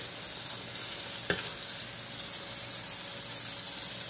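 Hot butter and oil sizzling steadily in a frying pan as a pan-seared mahi-mahi fillet is lifted out. Two sharp clicks of the fork and spatula against the pan, one at the start and one about one and a half seconds in.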